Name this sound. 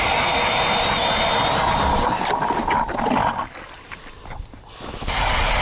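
ice auger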